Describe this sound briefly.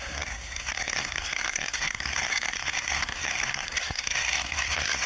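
Car driving on a rain-soaked road in heavy rain: a steady hiss of tyres and rain over a low rumble, with scattered ticks of raindrops striking.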